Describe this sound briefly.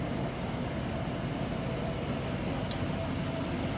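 Organic fertilizer pellet production line running: a ring die granulator and its belt conveyors make a loud, steady machine drone with a constant hum through it.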